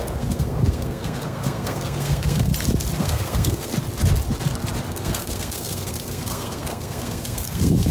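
Gypsy Vanner horse's hooves thudding dully on arena sand as he trots loose, with a louder flurry of hoofbeats near the end as he turns.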